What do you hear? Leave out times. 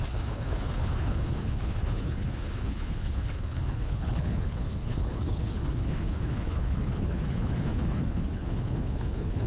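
Steady wind buffeting on a helmet-mounted camera's microphone as a mountain bike descends a dirt trail at speed, with some rattle of the bike over the rough ground.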